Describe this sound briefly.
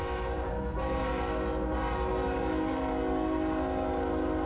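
A Ferromex freight locomotive's air horn sounds a multi-note chord in four blasts.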